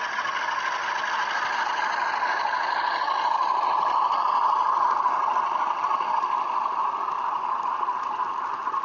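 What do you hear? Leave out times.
Model freight train running on OO-gauge layout track: wheels rattling over the rails and the locomotive's motor whirring, a steady mechanical clatter.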